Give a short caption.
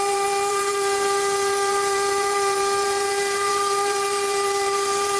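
CNC router spindle running with a steady high-pitched whine over an even hiss.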